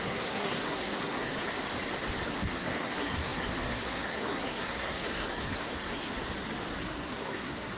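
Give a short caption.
Steady even hiss.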